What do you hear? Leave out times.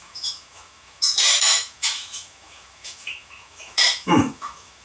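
Spoon and fork clinking and scraping on a plate while eating, a few scattered short clinks.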